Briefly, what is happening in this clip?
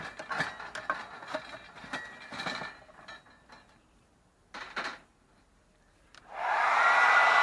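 Irregular clattering and clinking for much of the clip.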